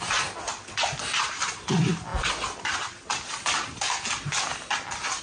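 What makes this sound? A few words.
dog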